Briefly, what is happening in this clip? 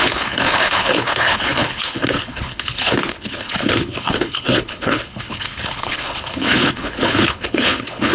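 Close-miked crunching of shaved ice being chewed: a dense run of crisp crunches and crackles.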